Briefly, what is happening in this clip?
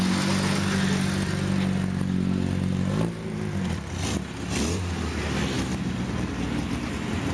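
Engines of vintage racing cars from up to 1947 running loud as the cars drive past.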